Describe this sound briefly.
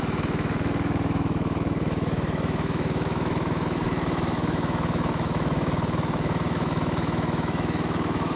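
KTM enduro dirt bike engine idling steadily, with no revving.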